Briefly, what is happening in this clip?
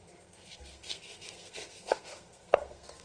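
Knife slicing an orange into thin rounds on a cutting board: about five sharp knocks of the blade reaching the board, unevenly spaced, with faint rubbing between cuts.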